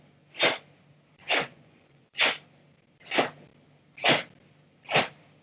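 A karateka's sharp exhalations, one with each punch of a repeated drill: about seven short breathy bursts, evenly spaced, a little under a second apart.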